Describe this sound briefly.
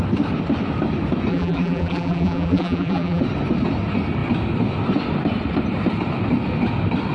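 Freight train's coal hopper wagons rolling past close by: a steady rumble of steel wheels on rail, with the clickety-clack of wheels passing over the rail joints.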